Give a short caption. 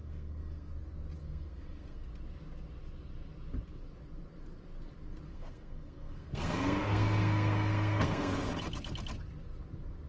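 A steady low rumble with a few light clicks.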